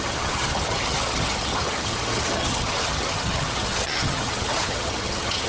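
Steady hiss of room tone in a quiet, empty space, with a faint low thud a little past halfway, followed by a sharp click.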